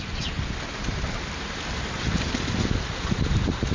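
Wind rumbling on the microphone over a steady outdoor hiss, with stronger gusts from about two seconds in.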